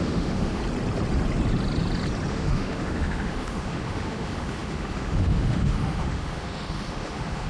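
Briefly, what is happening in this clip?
Rain-and-thunder ambience.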